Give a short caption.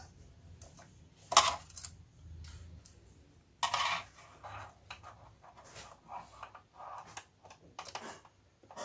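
Plastic clicks and rattles of an opened Epson inkjet printer's parts being handled and worked with a tool.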